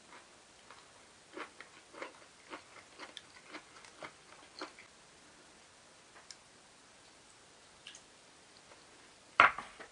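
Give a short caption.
Chopsticks and a ceramic plate being handled, with a scatter of light clicks and taps.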